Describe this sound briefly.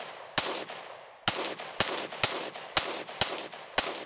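A Palmetto State Armory 5.7 Rock pistol, chambered in 5.7×28mm, firing about two dozen rapid shots in two quick strings.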